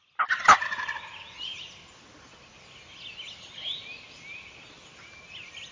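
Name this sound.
turkey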